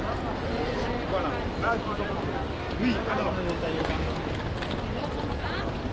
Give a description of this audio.
"Sunday walk at railway station in Paris in the time of COVID19": Soundwalk, Sunday, October 18th 2020: Paris is scarlett zone for COVID-19 pandemic. Walking in the Gare de Lyon railway station before taking the train to Turin. Start at 1:12 p.m. end at 1:44 p.m. duration 32’12”, As binaural recording is suggested headphones listening. Path is associated with synchronized GPS track recorded in the (kmz, kml, gpx) files downloadable here: For same set of recordings go to: